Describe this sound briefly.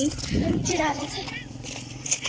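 Jogging footsteps crunching on a gravel path.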